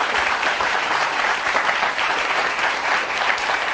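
Studio audience applauding steadily: dense, continuous clapping.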